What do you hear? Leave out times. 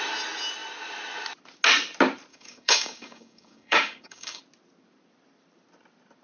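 Sharp wooden knocks and clacks as solid hardwood table legs and tenoned rails are handled and knocked together in a dry fit: a few knocks, a long pause.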